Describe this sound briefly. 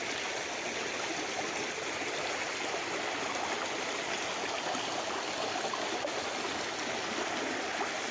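Steady rushing of running water, with a few faint clicks.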